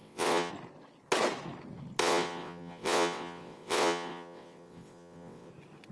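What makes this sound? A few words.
pistol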